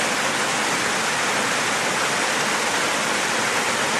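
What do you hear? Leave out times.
Steady rush of falling water from a mountain stream and waterfall in a rocky gorge.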